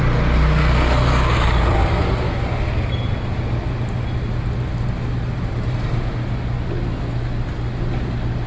Dogs barking, Bird calls, Traffic Sound, small Alley
Binaural recordings, Sony PCM D50
Taipei City, Taiwan, September 2012